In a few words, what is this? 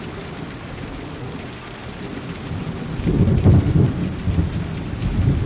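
rain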